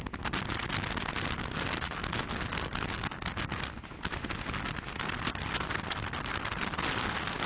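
Wind buffeting the phone's microphone over the running noise of a train crossing a steel truss bridge, with rapid irregular clattering and knocking throughout.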